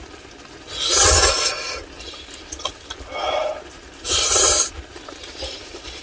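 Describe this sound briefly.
A faint steady hiss.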